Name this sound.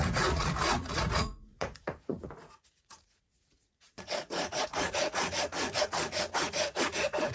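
sandpaper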